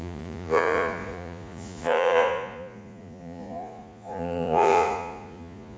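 A dog barking three times, the third after a longer gap.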